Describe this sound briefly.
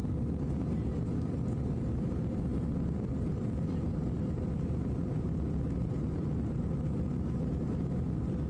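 Jet airliner cabin noise from the engines and airflow: a steady, loud low rumble with a faint, even hum over it.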